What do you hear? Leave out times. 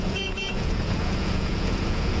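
Bus engine and road noise heard from inside the driver's cab while under way.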